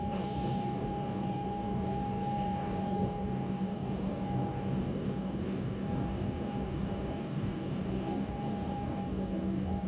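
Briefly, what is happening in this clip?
A Comeng electric suburban train standing at the platform with a steady hum.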